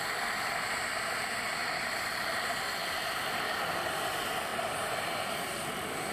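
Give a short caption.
Turbine-powered RC model helicopter in flight: a steady small jet-turbine whine with rotor noise, its pitch rising and falling several times as the helicopter passes and manoeuvres.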